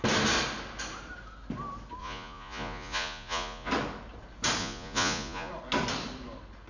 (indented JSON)
{
  "title": "Berlin Bürknerstr., backyard window - scaffolders at work",
  "date": "2014-08-07 15:35:00",
  "description": "scaffolders at work\n(Sony PCM D50)",
  "latitude": "52.49",
  "longitude": "13.42",
  "altitude": "45",
  "timezone": "Europe/Berlin"
}